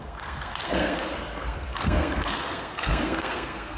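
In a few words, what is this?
table tennis ball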